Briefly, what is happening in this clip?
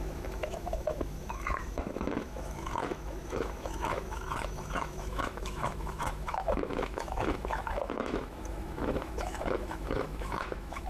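Ice being chewed and crunched in the mouth: a dense, irregular run of sharp crackling crunches.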